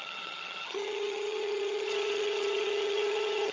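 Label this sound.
3D printer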